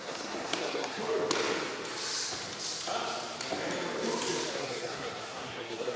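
Indistinct voices talking in a reverberant, hard-walled room, with a few sharp knocks.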